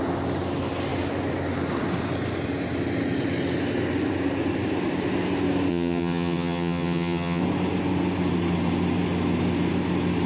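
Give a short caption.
Scania 164L 580's V8 diesel idling steadily.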